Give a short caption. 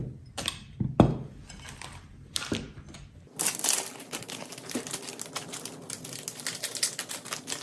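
Plastic cling film being pulled off its roll and stretched and smoothed over a cutting board by hand: a long run of irregular crinkles, crackles and sharp rustles.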